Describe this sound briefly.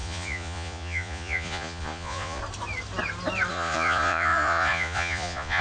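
Backyard chickens clucking and calling.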